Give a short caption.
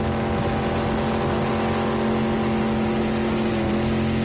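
Jet boat's engine running hard at a steady high speed under way, over a rush of wind and water.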